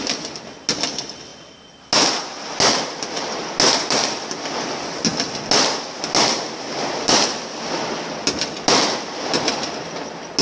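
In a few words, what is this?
fireworks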